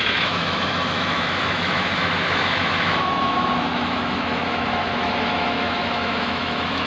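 Tractor-driven threshing machine running steadily: the tractor engine turns the thresher through its PTO shaft and belt drive while it threshes berseem seed.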